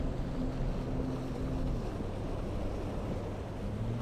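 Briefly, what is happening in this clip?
Boat engine running through rough water, its pitch dipping and picking back up a few times as the throttle changes, over wind on the microphone and breaking waves.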